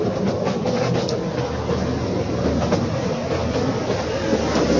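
A steady low mechanical rumble, like a running engine, with scattered light clicks over it.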